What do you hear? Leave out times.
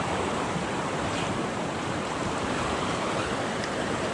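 Mountain river rushing over shallow rocky rapids, a steady whitewater rush.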